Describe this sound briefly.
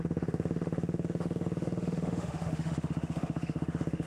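Honda 400EX ATV's single-cylinder four-stroke engine running steadily.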